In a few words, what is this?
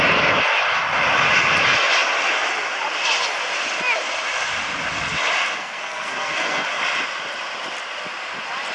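jet airliner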